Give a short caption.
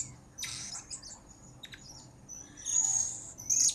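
Blue-crowned hanging parrot (serindit) calling in full voice.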